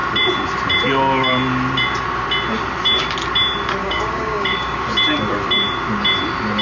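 Diesel locomotive bell sound from an HO scale model railroad, ringing steadily at about three strikes a second, with operators' chatter in the background.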